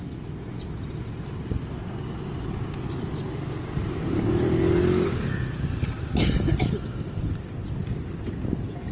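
Outdoor road-traffic noise: a steady low rumble of passing vehicles, with one engine rising in pitch about four seconds in and a brief louder burst of noise about six seconds in.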